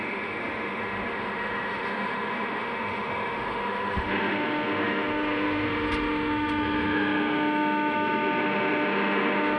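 Thermo Scientific laboratory extrusion line running polypropylene film: a steady electric hum made of several whining tones. About three and a half seconds in, a click comes, then higher tones join and the hum grows louder.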